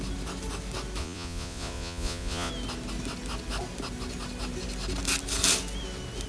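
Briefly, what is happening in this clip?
Colored pencil scratching on drawing paper in many short, quick strokes, faint throughout.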